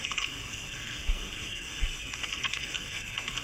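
Wallaby chewing a piece of KFC fried chicken: bursts of rapid crisp clicking crunches, several a second, with pauses between bursts. Two dull low thumps come about halfway through.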